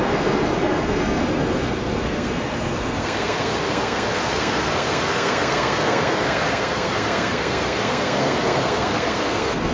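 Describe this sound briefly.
Steady rumble and hiss of city traffic and vehicle noise, the background changing abruptly a few times.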